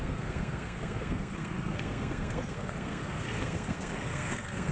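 Motorcycle running steadily at riding speed, heard from the rider's seat, with wind and road noise on the microphone.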